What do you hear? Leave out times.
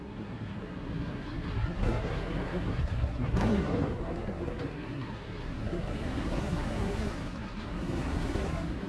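Storm sound of rushing floodwater and wind.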